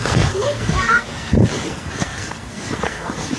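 Footsteps on wet, muddy grass, with a few short high-pitched voice sounds about half a second in and one louder thump about one and a half seconds in.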